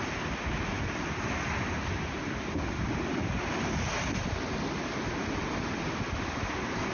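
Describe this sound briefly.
Ocean surf breaking against rocks and washing up a sand beach in a steady wash, with gusty wind rumbling on the microphone.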